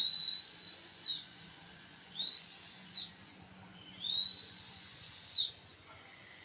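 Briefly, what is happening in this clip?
A person whistling four long, high, shrill whistles to drive pigeons up into flight.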